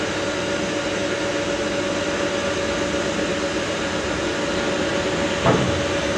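CNC vertical milling machine running with a steady hum and a steady tone while the end mill feeds slowly down toward the workpiece. A short knock sounds near the end.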